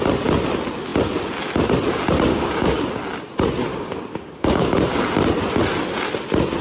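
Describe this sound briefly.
Fireworks going off in rapid succession.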